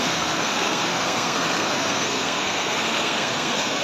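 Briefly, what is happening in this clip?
Muddy floodwater of the swollen Nyando River rushing across and past a road bridge.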